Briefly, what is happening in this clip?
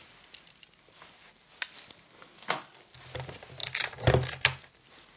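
Scattered handling sounds from hands working at the plastic body of a handheld vacuum cleaner: a few separate clicks and rustles.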